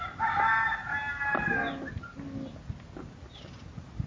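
A rooster crowing once, faint, a long held call of about two seconds that drops away at the end.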